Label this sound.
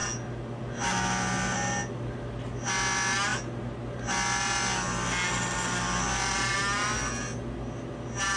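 gimbal motor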